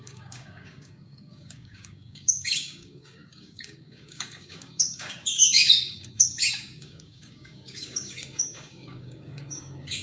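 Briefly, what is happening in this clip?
A flock of lovebirds chattering with sharp, high chirps and squawks, loudest in a few bursts, over a steady low hum.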